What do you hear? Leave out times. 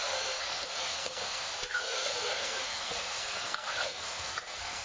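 Diced bottle gourd, potatoes and peas sizzling in hot oil in an iron kadhai with a steady hiss, just uncovered after steaming. A metal ladle scrapes and knocks against the pan a few times as the vegetables are stirred.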